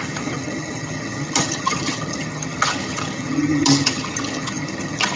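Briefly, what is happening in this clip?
A metal ladle clinking and scraping against a large metal cooking pot while liquid is scooped out and poured, splashing, into a plastic bowl. The liquid is broth left from boiling chicken. The clinks are scattered and sharp.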